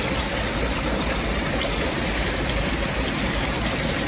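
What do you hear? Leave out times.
Steady rush of bubbling, circulating water in restaurant live-seafood tanks.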